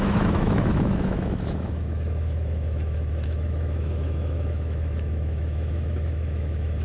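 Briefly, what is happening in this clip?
2020 Honda Gold Wing's flat-six engine running on the move over wind noise, its pitch rising and falling with the throttle.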